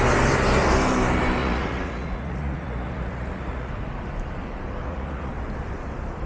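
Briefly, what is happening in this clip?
Traffic on a busy city street: a steady rumble of buses and cars going by.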